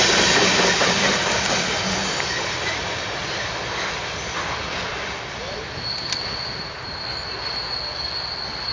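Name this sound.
freight train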